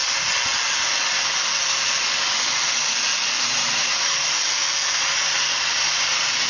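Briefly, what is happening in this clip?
Angle grinder running steadily with a high-pitched whine as its disc grinds paint and rust off wrought-iron bed rails.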